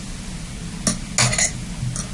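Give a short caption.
Scattered sharp clicks and taps of fly-tying tools and materials being handled at a tying vise, about six in all.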